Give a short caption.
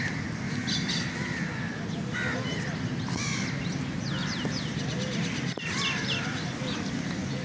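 Birds calling over and over, with quick chirping trills higher up, above a steady low hum of background noise.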